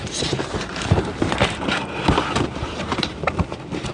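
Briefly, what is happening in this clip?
Plastic packaging being cut and torn open with a kitchen knife.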